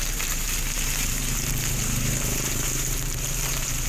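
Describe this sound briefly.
Chicken and pork belly sizzling on a hot grill pan, a steady frying hiss.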